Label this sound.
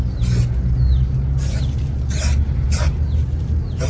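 spray can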